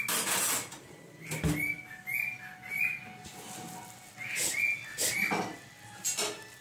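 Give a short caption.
Lutino cockatiel whistling a run of short, rising chirped notes, repeated over and over, interrupted by several loud scratchy rustles.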